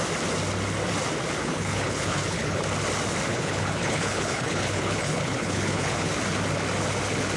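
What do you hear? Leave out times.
Motorboat engine running over water, with rushing water and wind buffeting the microphone.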